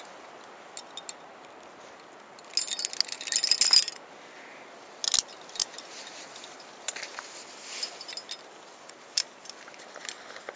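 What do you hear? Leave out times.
Metal quickdraws and carabiners racked on a climber's harness jangling and clinking irregularly as the climber moves up the rock.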